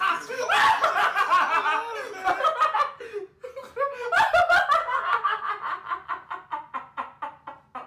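Someone laughing hard. Toward the end it settles into a steady run of 'ha-ha' pulses, about four a second, that slowly fade.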